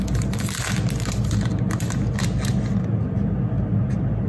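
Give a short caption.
Stationery being handled on a desk: scattered short taps, clicks and crinkles as markers and a spiral notebook are moved.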